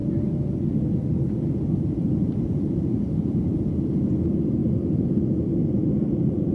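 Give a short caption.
Steady, low-pitched cabin noise inside a Boeing 737-700 in flight: the continuous rush of airflow and its CFM56-7B turbofan engines, heard from a seat by the wing.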